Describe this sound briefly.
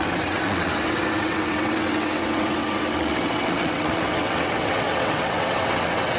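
Engines of road line-marking machines running steadily.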